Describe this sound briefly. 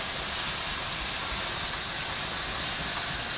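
BR Britannia-class Pacific steam locomotive 70013 Oliver Cromwell passing with its train, giving a steady hiss of steam and running noise.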